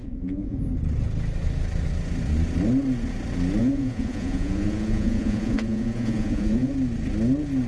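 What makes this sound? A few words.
car engine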